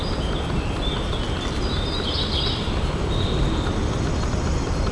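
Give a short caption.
Woodland ambience.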